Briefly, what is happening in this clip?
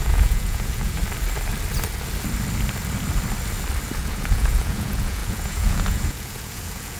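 Chicken pieces sizzling and crackling on a hot cast-iron cauldron-lid griddle, a steady frying hiss.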